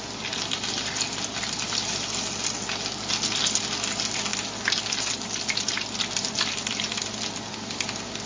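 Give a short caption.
Battered broccoli florets deep-frying in hot oil in a skillet: a steady sizzle full of fine crackling pops.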